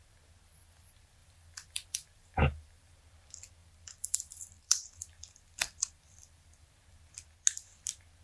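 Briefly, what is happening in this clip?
Silicone molds being peeled and flexed off cured resin dice: scattered crackles, snaps and clicks as the silicone lets go of the resin.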